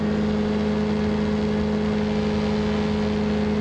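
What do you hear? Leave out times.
Light aircraft engine and propeller running at high power, heard from on board.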